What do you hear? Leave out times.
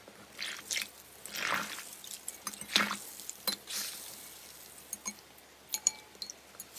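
Hands squeezing and kneading a water-soaked slow-rising foam squishy in a bowl of water: irregular wet squelches, sloshes and drips with small sharp clicks.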